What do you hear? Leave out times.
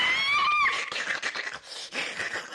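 A person growling and snarling in imitation of a wild animal.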